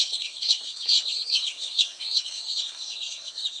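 A brooder of about eighty two-day-old chicks peeping all together: many high, short cheeps, each falling in pitch, overlapping without a break.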